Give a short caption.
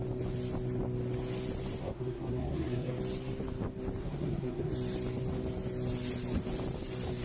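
Small fishing boat's engine running steadily under way, its note shifting in pitch a couple of times, with wind rushing over the microphone and water hissing past the hull.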